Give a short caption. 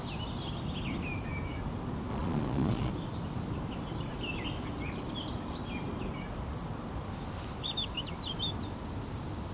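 Insects chirring with a steady high-pitched trill that never lets up. Over it, songbirds sing short phrases of quick chirps, in several separate bouts.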